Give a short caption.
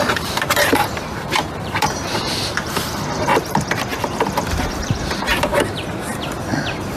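Irregular clicks and taps as rubber edge trim is pressed by hand onto the metal fins of a roof-mounted light bar.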